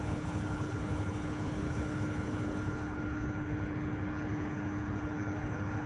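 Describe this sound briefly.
Steady drone of power-house machinery: a constant low hum with a steady higher whine over it, unchanging throughout.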